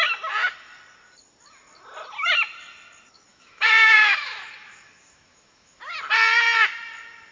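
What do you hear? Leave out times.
Red macaw (arara-vermelha) giving a series of loud, harsh squawks, about eight in all.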